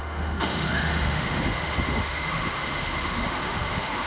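A camper van's onboard generator being started: about half a second in, a whine rises and then holds steady while it cranks, cutting off abruptly near the end.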